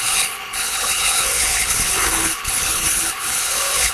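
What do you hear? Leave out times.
A wood lathe spins a segmented Kruing and Sungkai bowl blank while a hand-held turning tool cuts its face. The cut makes a harsh scraping hiss that comes and goes in passes with short breaks, over the faint hum of the lathe.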